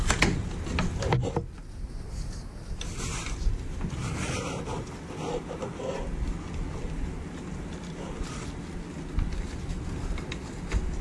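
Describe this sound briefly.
Hand work on an engine: light clicks, taps and scraping of metal parts and a hand tool as a bolt is fitted.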